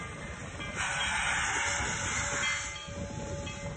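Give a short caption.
Steam locomotive moving slowly, with a low rumble.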